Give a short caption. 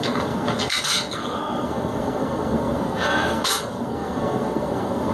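Metal dumbbells clanking and clinking as they are handled and set down, with sharp metal-on-metal knocks in several clusters and the lifter's breathing between them.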